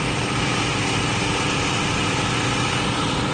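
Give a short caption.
Small gasoline engine on a pontoon suction-dredge barge running steadily at a constant speed, powering the dredge pump as it sucks pond muck.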